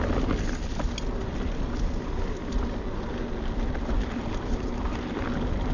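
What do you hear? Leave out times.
Mountain bike on Maxxis Forekaster 29x2.20 tyres, run at lowered pressure, rolling fast over a rough, rocky trail: continuous tyre and ground noise with many sharp knocks and rattles from the bike, and wind on the microphone.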